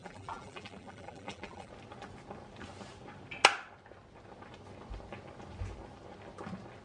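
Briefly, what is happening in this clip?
Kitchen handling sounds: scattered small clinks and knocks of dishes and utensils.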